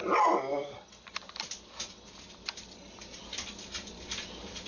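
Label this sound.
woodpecker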